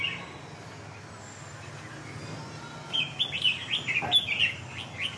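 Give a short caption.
Red-whiskered bulbul singing in three bouts of quick, chirpy phrases with short pauses between.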